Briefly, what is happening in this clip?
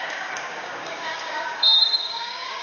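A ball bouncing a few times on the hardwood gym floor.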